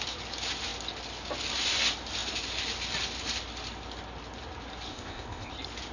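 Toei 10-000 series subway car running, heard from inside the cabin: a steady low rumble with rattling and small clicks, and a brief louder hiss about one and a half seconds in.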